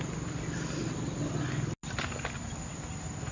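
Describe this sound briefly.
Insects keeping up a steady high-pitched trill over a low rumble.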